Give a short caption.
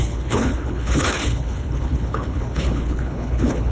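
Cardboard shipping carton being pulled open and unpacked by hand, with scattered sharp rips, flaps and knocks of the cardboard.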